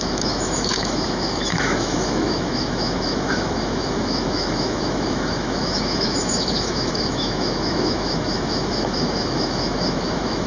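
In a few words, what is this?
insect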